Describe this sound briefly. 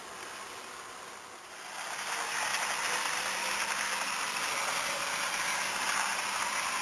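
Model railway diesel locomotives and coaches running along the track, a steady mechanical running noise of motors and wheels.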